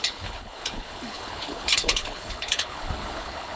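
Steady rushing noise with a few sharp metallic clicks and clinks scattered through it, the loudest pair about one and a half seconds in and another at the very end.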